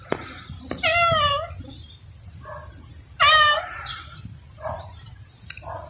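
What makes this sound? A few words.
cat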